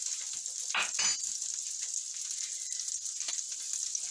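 Chopped onions and bell peppers sizzling in oil in a frying pan, a steady hiss. Two sharp knocks come about a second in.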